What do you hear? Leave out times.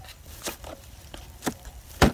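Red plastic latches of a plastic jigsaw carrying case being pried open: faint handling taps.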